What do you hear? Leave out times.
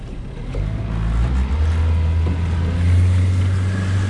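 Fishing boat's engine running and picking up speed.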